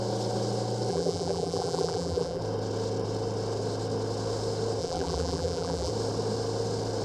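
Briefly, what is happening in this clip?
Motorcycle engine running steadily while riding, mixed with wind and road noise.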